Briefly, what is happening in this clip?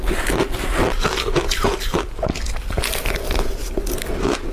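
Close-miked crunching of shaved blender ice dusted with milk powder being bitten and chewed: a dense, irregular run of crisp crackling crunches.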